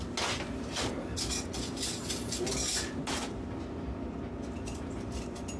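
A kitchen drawer and cutlery clattering as an eating utensil is fetched: a string of sharp knocks and clinks over the first three and a half seconds, then it stops.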